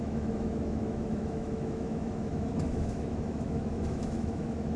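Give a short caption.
Steady low drone of a car driving, heard from inside the cabin: engine and tyre noise with a faint steady hum.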